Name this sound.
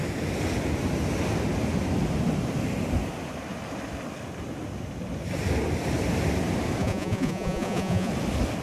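ocean waves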